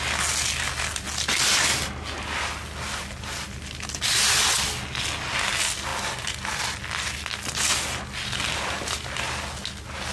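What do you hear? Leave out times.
Dry sand-and-cement chunks crunching and crumbling between the fingers, the loose powder rustling and scraping as it is rubbed and scooped: an irregular run of crunches.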